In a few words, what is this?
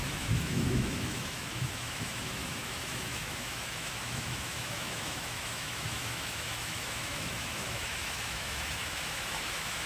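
rain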